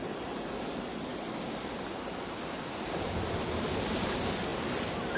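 Ocean surf washing onto the shore with wind on the microphone: a steady rushing noise that grows a little louder about halfway through.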